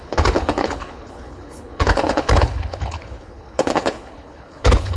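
Aerial fireworks going off in rapid volleys of sharp bangs: four quick strings of reports, about a second to a second and a half apart.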